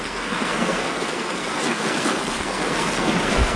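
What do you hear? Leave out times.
Small sea waves washing and splashing against a rocky shore, a steady wash of water noise.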